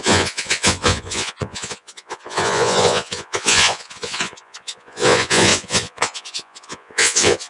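Snap-off utility knife slitting packing tape and cardboard on a shipping box, with tape and paper ripping away in irregular scraping tears.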